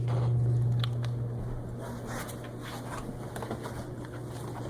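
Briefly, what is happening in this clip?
A dachshund moving about inside a maze of cardboard boxes, with scattered knocks and scratchy rustles of cardboard as it hunts for carrot pieces. A steady low hum runs under it.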